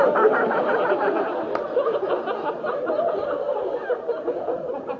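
Live theatre audience laughing loudly, starting suddenly and gradually dying down.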